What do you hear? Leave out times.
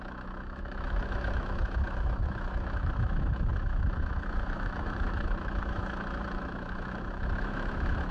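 Car engine running steadily as the car moves slowly along the road.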